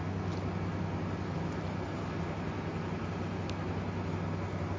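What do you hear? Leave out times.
Truck engine running with a steady low hum, heard from inside the cab.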